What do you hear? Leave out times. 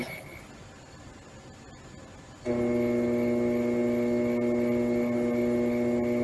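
Electric potter's wheel motor giving a steady electrical hum with a few overtones.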